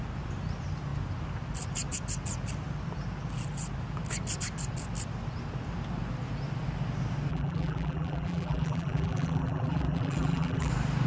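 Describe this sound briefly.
Outdoor background with a steady low motor hum.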